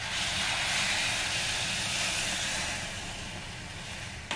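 Hot water poured into a hot steel pan of fried potatoes and masala, hissing and sizzling as it hits the oil, the hiss swelling and then slowly dying away over a few seconds. A sharp metal tap of the spoon on the pan comes near the end.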